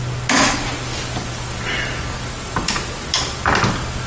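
Hand tools clanking on metal as a crank pulley holding tool and a socket on a long bar are fitted to the harmonic balancer bolt of a Honda 3.5L V6. There is one sharp, ringing clank about half a second in, then a few lighter clicks and knocks near the end.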